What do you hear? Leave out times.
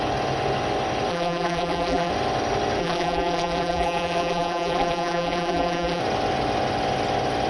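EMCO lathe spindle running steadily at about 1100 RPM, a constant hum with a clear whining tone from the motor and headstock drive.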